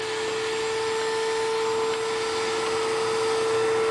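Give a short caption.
Router in a router table spinning a 45-degree chamfer bit, a steady high whine.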